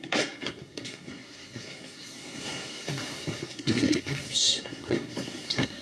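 Handling noise: a few sharp clicks and knocks as the plastic battery charger and its mains lead are handled to power it up, with a brief scrape about four seconds in.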